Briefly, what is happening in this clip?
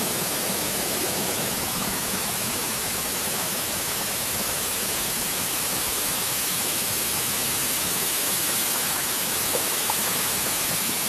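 Small waterfall cascading over mossy rock ledges.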